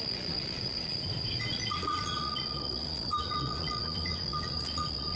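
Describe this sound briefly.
Crickets trilling in a steady high chorus.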